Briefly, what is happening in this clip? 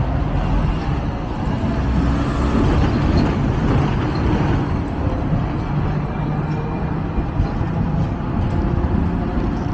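Hong Kong double-decker electric tram running along the street, a steady rumble and rattle of the car on its rails mixed with road traffic.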